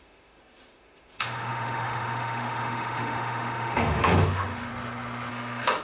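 A machine starts abruptly and runs steadily with a low hum and a hiss for about four and a half seconds, then cuts off. There is a loud metallic clank about four seconds in.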